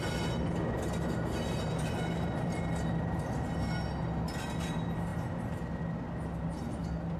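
Heritage diesel locomotive engine running with a steady low note as the train moves, with high-pitched wheel squeals coming and going on the rails; the sound slowly fades.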